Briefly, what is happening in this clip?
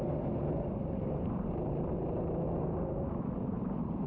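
A racing vehicle's engine running continuously at speed, its pitch rising and falling with the revs.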